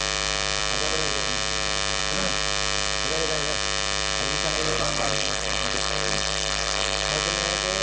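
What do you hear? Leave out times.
Steady electrical hum and buzz made of many even, unchanging tones, interference from an inverter power supply picked up on the recording.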